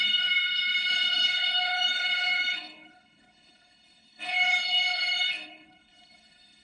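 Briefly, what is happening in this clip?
Train horn sounding two blasts on one steady pitch.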